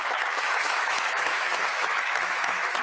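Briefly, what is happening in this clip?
Audience applauding.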